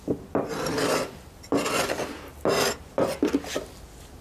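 Cleaver chopping cucumber on a wooden chopping board: irregular knocks of the blade on the wood, with a longer scrape about half a second in.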